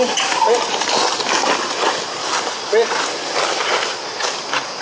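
Macaques giving short, soft squeaky calls several times, some rising and some falling, with light clicks and leaf rustles in between.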